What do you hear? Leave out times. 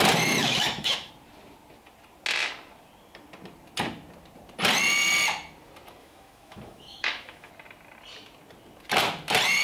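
Cordless drill-driver undoing the bolts on the gearbox end housing of a Carbon 12K winch.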